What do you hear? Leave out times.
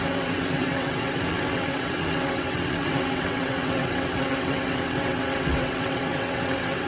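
Countertop blender motor running at a steady speed, puréeing strawberries into a liquid.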